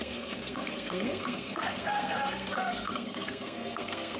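A spoon stirring powdered detergent into water in a small plastic cup, clinking and scraping against the sides in quick, irregular strokes.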